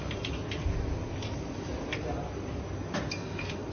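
Irregular metallic clicks and clinks as a long-handled wrench turns and loosens a screw on a cartoning machine's steel frame, over a steady low hum.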